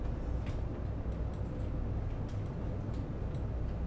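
Computer keyboard keystrokes: about eight sharp clicks at uneven intervals as digits are typed, over a steady low hum.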